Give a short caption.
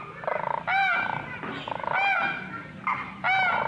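Caged partridges calling over and over.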